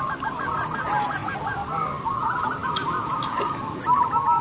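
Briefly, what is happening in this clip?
Many caged zebra doves (perkutut) cooing at once, their short repeated coos overlapping into a continuous chorus.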